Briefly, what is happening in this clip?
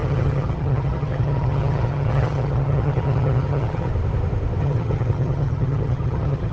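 Steady wind rumble on the microphone of a moving bicycle, over road traffic.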